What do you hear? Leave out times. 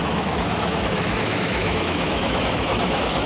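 Car engine running hard, spinning a washing machine drum through its gearbox, with a loud, rapid metallic clattering and scraping: a carburetor is caught in the drum, which is scraping on its outer casing.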